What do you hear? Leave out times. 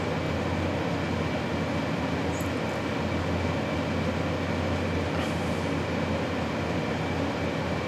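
Steady mechanical room noise, a low hum and hiss with a faint constant high whine, and a few faint ticks.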